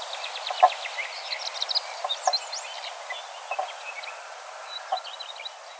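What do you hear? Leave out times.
Dawn birdsong chorus: songbirds trilling and calling over a soft hiss.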